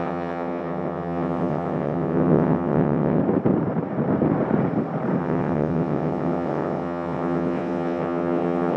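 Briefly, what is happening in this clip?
Helicopter hovering low overhead with a sling load on a long line: loud, steady rotor and engine noise with a constant hum under it.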